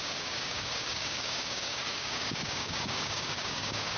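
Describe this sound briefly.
A steady rushing outdoor noise.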